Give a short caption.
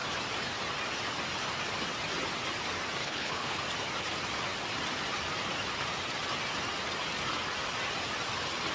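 Steady rain falling, an even unbroken hiss.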